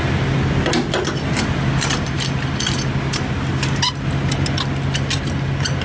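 Semi-trailer landing gear being cranked by hand: irregular metallic clicks and clanks from the crank handle and gearing, starting about half a second in. Under them runs a steady low engine hum.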